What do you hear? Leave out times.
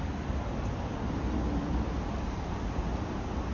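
Steady low rumble of road traffic on the roadway beneath the bridge walkway, mixed with wind buffeting the microphone.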